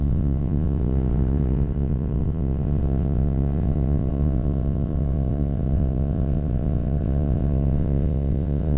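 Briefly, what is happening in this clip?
Boeing 737-800's CFM56-7B turbofan engines at takeoff thrust, heard from inside the cabin. There is a steady loud roar over a deep rumble.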